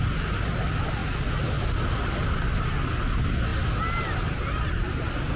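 Steady beach ambience: surf washing with wind rumbling on the microphone, and a brief faint high chirp about three and a half seconds in.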